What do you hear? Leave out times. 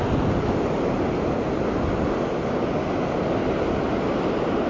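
Surf washing in and out on a sandy beach as a steady hiss and rush of breaking waves, with wind on the microphone.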